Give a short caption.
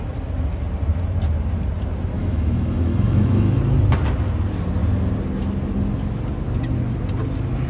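A vehicle engine running close by with a steady low rumble.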